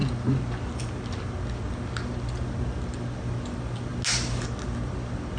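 Cooked crab leg shell snapped apart by hand: a few faint clicks as the shell is worked, then one sharp, loud crack about four seconds in.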